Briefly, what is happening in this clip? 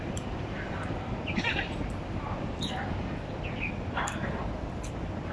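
A person chewing a mouthful of rice close to the microphone, with small wet mouth clicks and smacks, over a steady outdoor background with a few faint bird chirps.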